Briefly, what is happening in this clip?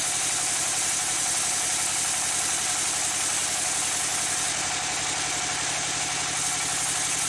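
Band sawmill running steadily, its band-saw blade cutting lengthwise through a log, over the constant drone of the mill's drive.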